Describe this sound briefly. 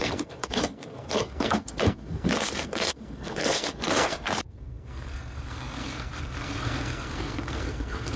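Hands pressing, poking and squishing slime: dense sticky crackling and popping clicks.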